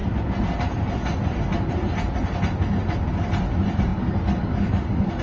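Inside an MBTA Green Line light-rail car under way: a steady rumble of wheels on rails, with faint irregular clicks.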